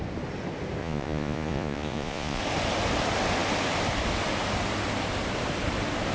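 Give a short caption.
Rough surf breaking on the shore, a steady loud rush, with wind buffeting the microphone.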